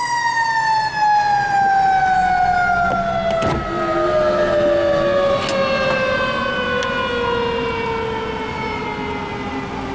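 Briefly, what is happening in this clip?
A fire engine's Federal Q mechanical siren winds down.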